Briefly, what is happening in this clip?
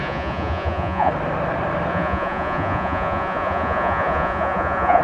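Lockheed C-130 Hercules' four Allison T56 turboprops with four-bladed propellers running as the aircraft lands and rolls out, a steady low propeller drone over a broad rushing noise, slowly getting a little louder.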